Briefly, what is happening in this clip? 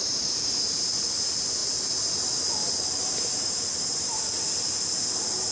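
A steady, high-pitched chorus of insects droning in the forest.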